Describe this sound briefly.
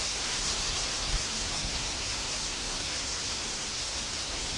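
Wind blowing through the trees.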